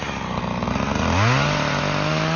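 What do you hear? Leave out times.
Husqvarna two-stroke chainsaw cutting into a frozen tree stump, revving up and dropping back over and over.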